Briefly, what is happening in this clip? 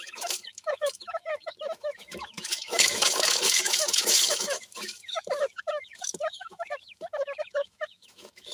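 Francolin hen and chicks giving many short, soft clucking and peeping calls, broken by several bursts of rustling gravel as the birds scratch and peck in the tub.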